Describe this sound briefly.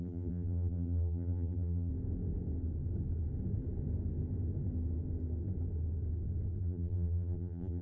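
Steady low rumble heard inside the cabin of a Land Rover Freelander 2 with the 2.2-litre TD4 diesel, driving along a dirt byway.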